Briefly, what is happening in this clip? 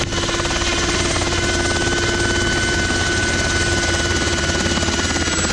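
Ultrasport 496 light helicopter running on the ground with its rotor turning.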